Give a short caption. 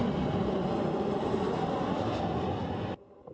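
Jet airliner engines running loud as landing aircraft pass close.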